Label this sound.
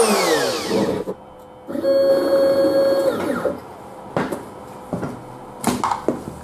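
CNC router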